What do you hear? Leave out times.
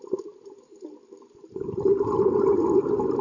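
Scuba diver's regulator exhaust heard underwater.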